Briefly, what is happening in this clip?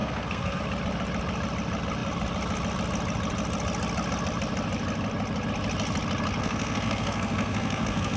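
Yak-50's nine-cylinder radial engine running at low power while the aircraft taxis, propeller turning.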